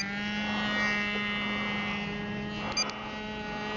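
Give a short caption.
Engine of a SPAD-type radio-controlled model airplane in flight, a steady high buzz heard from the ground.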